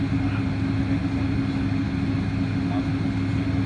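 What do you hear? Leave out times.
Steady cabin hum inside a Boeing 777-200 taxiing: an even drone of the engines and cabin air with no change in level.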